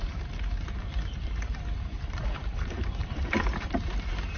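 Low rumble of handling and wind on a handheld microphone, with a few light knocks. The sharpest comes about three and a half seconds in, as a hand knocks against old wooden planks on wet concrete.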